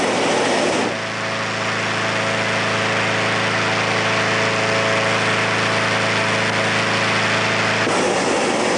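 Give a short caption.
Hot air balloon being inflated on the ground: an engine-driven inflator fan hums steadily under a loud rushing roar.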